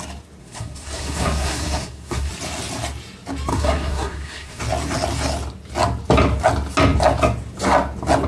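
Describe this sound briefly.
Irregular rubbing and scraping strokes.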